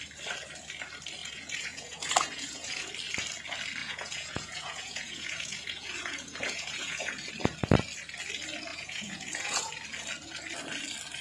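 Pot of water with chunks of chayote in it heating on a gas stove, fizzing and bubbling softly as it nears the boil. A few sharp clicks cut through, one about two seconds in and a louder pair about eight seconds in.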